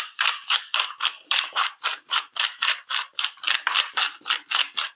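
Hand-twisted salt grinder grinding sea salt, a fast run of short ratcheting grinds at about four or five a second.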